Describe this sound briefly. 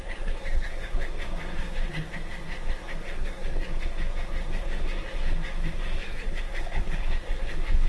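French bulldog panting in fast, even breaths, over a steady low hum.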